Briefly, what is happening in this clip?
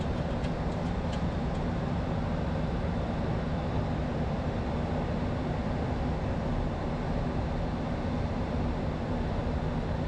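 Steady cabin noise on a Boeing 737-800 flight deck in flight: a constant rush of airflow and engine drone with a low steady hum underneath.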